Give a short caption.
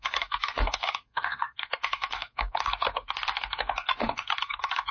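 Fast, continuous typing on an Anne Pro 2 60% mechanical keyboard with stock Kailh Box Red linear switches: a dense stream of key clacks.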